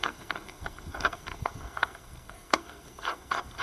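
Small metal clicks and scrapes of a nut being tried on a threaded fitting on a plastic fuel tank: several irregular ticks, the sharpest about three-quarters of the way through.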